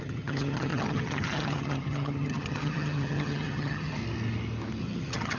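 A steady low engine hum, with faint voices in the background.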